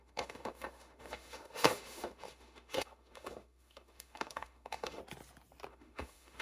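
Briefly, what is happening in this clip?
Irregular sharp clicks, taps and rustles of small objects being handled in a quiet room.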